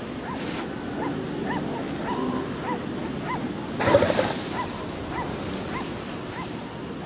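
Elephant seals calling on a breeding beach: a string of short, high yelping calls, each rising and falling, about two a second, with a louder, rougher call about three and a half seconds in.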